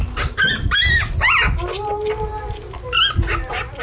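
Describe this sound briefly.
A litter of newborn puppies crying and whining almost without pause, thin wavering cries that rise and fall and overlap, a few louder ones standing out, with scattered small clicks and rustles; the crying of hungry newborns.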